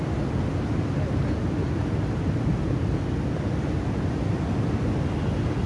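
Water rushing through a weir's sluice gates in white-water rapids: a steady, deep rushing noise with no breaks.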